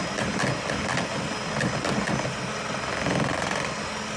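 Electric hand mixer running, its beaters whipping soap and water into foam in a plastic bowl: a steady motor hum with many irregular sharp clicks, and a brief harsher stretch about three and a half seconds in.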